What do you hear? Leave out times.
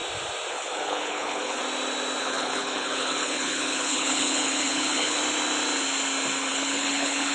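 Electric drill with a paddle mixer running steadily, churning rubber granules coated in polyurethane glue in a plastic tub. The motor hum steps up and down in pitch a few times.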